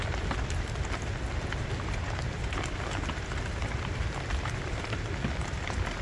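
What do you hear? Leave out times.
Rain falling: a faint, steady hiss with scattered individual drops landing close by.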